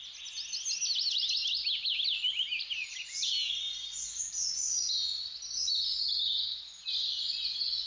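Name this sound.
birds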